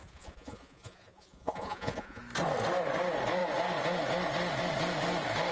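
Electric stick blender motor running for about four seconds, its hum wavering up and down a couple of times a second, then switched off.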